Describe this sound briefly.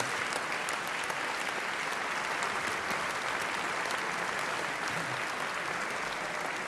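Large audience applauding steadily, slowly dying down.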